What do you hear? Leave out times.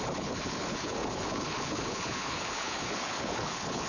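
Heavy tropical downpour: a loud, steady, even rush of rain pouring onto trees and foliage.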